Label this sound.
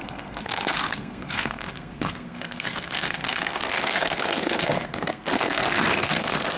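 plastic bag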